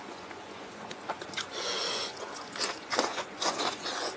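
Eating sounds: wet chewing and lip smacks from a mouthful of boiled mustard leaves and rice eaten by hand. The sounds come as irregular short clicks and smacks, loudest about three seconds in.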